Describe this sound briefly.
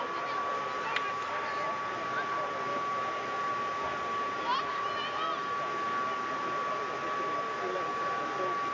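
Scattered shouts and calls of young players during a football match, echoing under a large air-supported dome, over a constant hum with a steady whine, typical of the blower fans that keep such a dome inflated.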